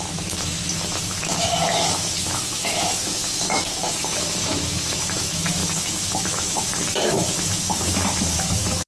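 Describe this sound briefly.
Aloo puri deep-frying in hot oil in a kadhai, giving a faint, steady sizzle with scattered small clicks and pops.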